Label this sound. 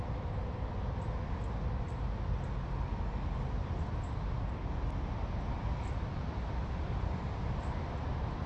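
road traffic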